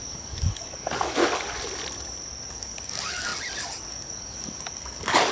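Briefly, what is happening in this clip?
A hooked fish splashing and thrashing at the water's surface in several short bursts while being fought on rod and line.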